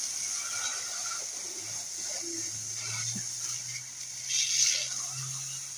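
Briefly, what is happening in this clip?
Pressurised gravity-fed water hissing and spraying from the uncapped end of a black plastic water pipe as two men hold it back by hand.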